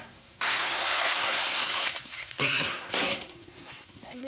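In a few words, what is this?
pouring water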